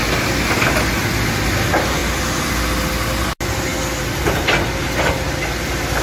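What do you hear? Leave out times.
Kobelco crawler excavator's diesel engine running steadily under load while it digs and loads earth.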